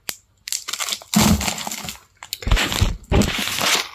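Plastic snack packets crinkling and rustling as they are handled, in two bursts: one about one and a half seconds in, a longer one from just under three seconds in, with a few low knocks.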